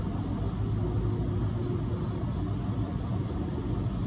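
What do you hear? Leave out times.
Large industrial roller machine with motors and gear drives running in a mill: a steady, loud machine drone with a constant low hum and a fainter tone that comes and goes.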